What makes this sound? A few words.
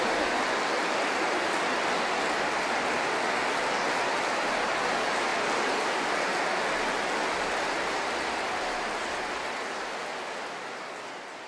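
applause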